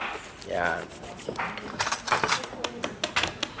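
A utensil clicking quickly against a mixing bowl as a batter is stirred, with the clicks thickest in the second half, under talk.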